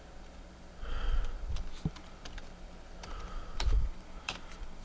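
Typing on a computer keyboard: a few irregular, scattered keystrokes with some soft thuds.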